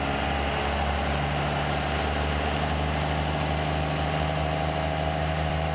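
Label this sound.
diesel engine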